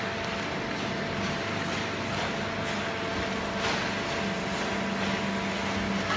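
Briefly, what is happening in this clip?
Hydraulic cardboard baling line running: a steady industrial hum from the baler and its infeed conveyor, with a few short clattering knocks of cardboard and metal.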